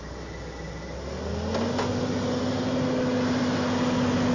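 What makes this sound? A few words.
truck engine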